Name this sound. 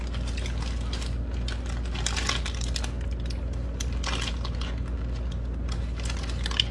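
wrapper and chewing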